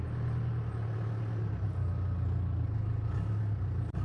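Backhoe loader's engine running steadily as the machine is driven, with a brief dropout about three and a half seconds in.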